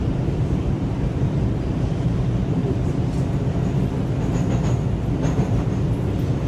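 New York City subway car riding on the rails, heard from inside the car: a steady, loud low rumble of wheels and running gear, with faint high-pitched squeals about four and a half seconds in.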